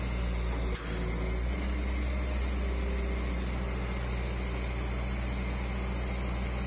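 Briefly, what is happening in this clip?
Heavy truck's engine running at a steady speed, driving the truck-mounted hydraulic grapple crane that is lifting scrap steel.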